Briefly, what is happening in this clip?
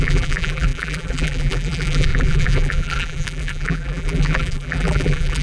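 Atomic skis sliding and turning through deep snow, heard on a camera worn by the skier: a continuous hiss with a low rumble, many small sharp clicks and knocks, and heavier surges with the turns.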